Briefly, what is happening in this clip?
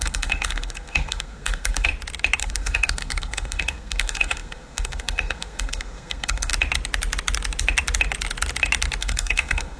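Fast typing on an Epomaker GK108s full-size hotswap mechanical keyboard.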